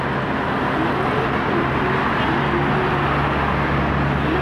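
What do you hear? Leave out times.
Road traffic with many people talking indistinctly in the background.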